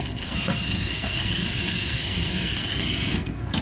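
LEGO Mindstorms EV3 robot's motors whining steadily as it drives. There is a small click under a second in, and the whine stops shortly before a sharp clack near the end.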